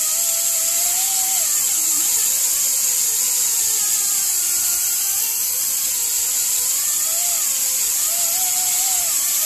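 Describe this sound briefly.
Pneumatic die grinder with a small sanding pad running against a large maple disc turning on a lathe: a steady high air hiss with a whine that wavers up and down in pitch, along with the rasp of sanding.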